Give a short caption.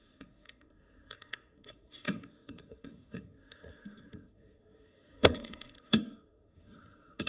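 A knife cutting through a slab of vanilla fudge marbled with chocolate, knocking against the plate beneath. A run of cracks and clicks.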